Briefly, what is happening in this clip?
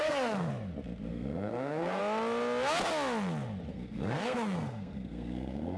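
Suzuki Hayabusa's 1340 cc inline-four, breathing through a Toce S-Series slip-on exhaust canister, idling and being revved in a string of quick throttle blips. Each rev rises and drops straight back to idle. The blips come in a long run.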